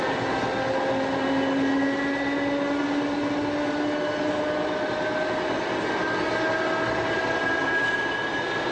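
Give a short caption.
Tobu 5700 series electric train running, heard from the front cab: the whine of its nose-suspended traction motors and gears rises slowly in pitch as the train gains speed, over steady running noise from wheels and track.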